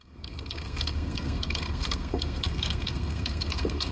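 Typing on a computer keyboard: quick, irregular key clicks over a low steady hum.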